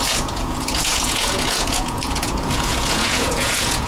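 Foil wrapper of a Panini Phoenix football card pack crinkling faintly in several short rustles as it is handled and opened.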